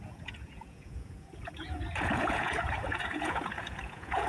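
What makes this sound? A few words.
crow, water splashing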